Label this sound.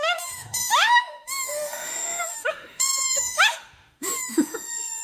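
dog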